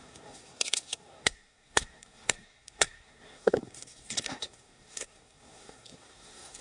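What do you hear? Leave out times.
Wood being struck.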